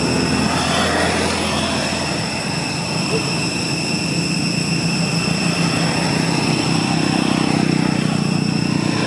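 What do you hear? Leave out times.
Vehicles passing on a road, swelling and fading several times, over a steady high-pitched whine.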